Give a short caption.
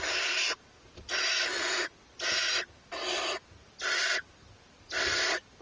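Barn owl chicks giving their rasping, snore-like hissing calls, the begging call of barn owl nestlings.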